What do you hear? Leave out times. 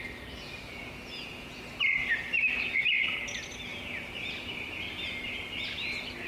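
Songbirds singing.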